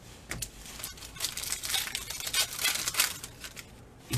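Crinkling of a trading-card pack wrapper and cards being handled, fairly quiet, coming in irregular rustles that start about half a second in and are busiest in the middle.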